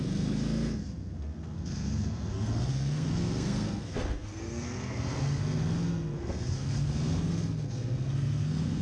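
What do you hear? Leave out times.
Demolition derby car engine revving up and falling back over and over as the car accelerates and backs around, with a few sharp bangs of impacts.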